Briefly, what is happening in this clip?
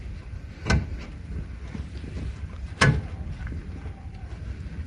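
Light metal clicks and rubbing from hand work on the exhaust flange nuts of a two-stroke three-wheeler engine as the silencer is refitted.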